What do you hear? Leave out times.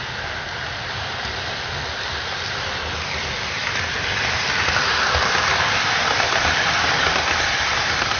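HO scale model train running on the track: a steady rolling whir of the small motor and wheels on the rails that swells as the train passes close.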